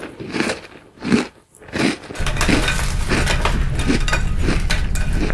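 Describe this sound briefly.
Crunchy cookies being bitten into and broken apart by hand: a string of separate sharp crunches.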